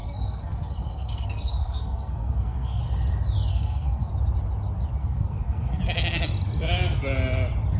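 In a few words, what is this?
sheep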